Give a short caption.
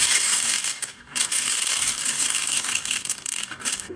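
Whole coffee beans poured from a bag into the clear plastic hopper of a DeLonghi coffee grinder: a loud, dense rattle of beans landing.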